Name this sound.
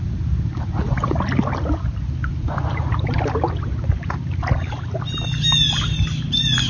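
kayak paddle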